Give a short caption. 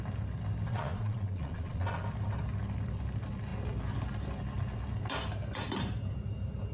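Tomato rice simmering in a pot, stirred with a spatula that taps and scrapes against the pot in a string of short clicks.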